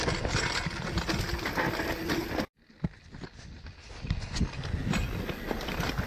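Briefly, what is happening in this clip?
Mountain bike ridden downhill on a rough dirt forest trail, heard from a camera on the rider: a loud, uneven rumble of tyres over dirt, roots and stones, with frequent knocks and rattles from the bike and wind buffeting the microphone.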